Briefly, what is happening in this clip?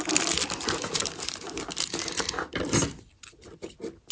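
Thin clear plastic bag crinkling and rustling as it is handled and pulled around a small orchid pot.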